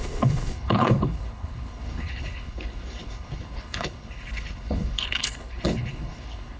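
Scattered clinks and knocks of hand assembly on a mower bar: small metal parts and a plastic guard being handled and fitted, the loudest knock about half a second in.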